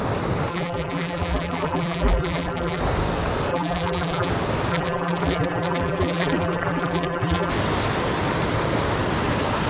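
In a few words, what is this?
water flow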